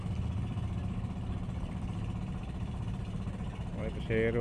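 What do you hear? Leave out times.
An engine idling steadily, a low even hum that holds without change.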